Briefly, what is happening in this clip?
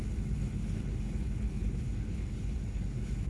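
Steady low rumble of an airliner's engines and airflow, heard inside the passenger cabin on the approach to landing.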